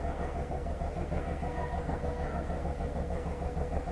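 An engine idling steadily in the background, a low hum with an even, rapid pulse.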